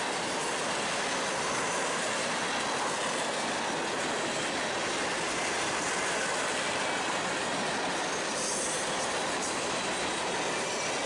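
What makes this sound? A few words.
freight train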